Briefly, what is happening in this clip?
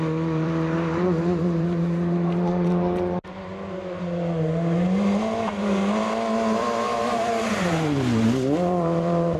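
Fiat Cinquecento rally car's engine running hard at high revs, its note held mostly steady with small wavers.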